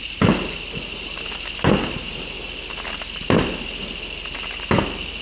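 Fireworks shells bursting: four sharp bangs about a second and a half apart, each with a short echoing tail. A steady high insect trill runs underneath.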